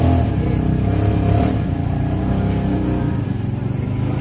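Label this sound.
engine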